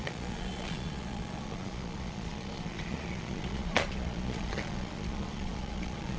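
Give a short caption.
Hands pressing and smoothing bookbinding cloth onto board on a glass counter.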